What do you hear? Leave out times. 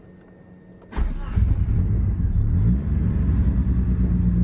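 Turbocharged 4G63 inline-four of a first-generation Eagle Talon started with the key: a steady whine from the fuel pump running with the ignition on.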